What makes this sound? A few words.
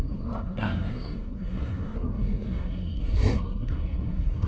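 goose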